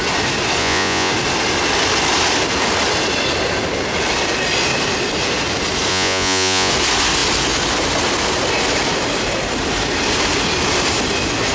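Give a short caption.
A freight train of autorack cars rolling past at speed: steady wheel-on-rail noise with occasional sharp clicks.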